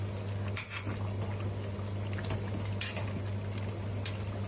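A spoon stirring a thick chicken stew in a metal pot, wet and sloshing, with a few sharp knocks against the pot. A steady low hum runs underneath.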